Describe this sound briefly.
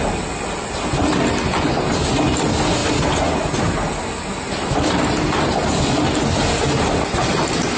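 Automatic power-cord crimping and plug-insertion machine running.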